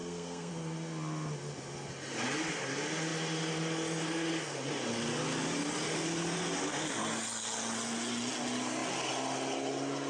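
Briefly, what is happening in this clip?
Beetle-bodied Volkswagen slalom race car's engine revving hard, its note climbing and dropping over and over as the car brakes and accelerates between cone chicanes.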